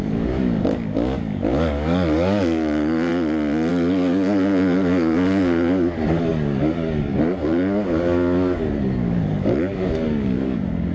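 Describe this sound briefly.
Motocross bike engine under hard riding, its pitch climbing and dropping again and again as the throttle is opened and shut and the gears change.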